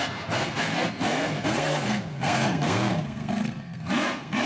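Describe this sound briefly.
Mega mud truck engines at high revs running a dirt race course.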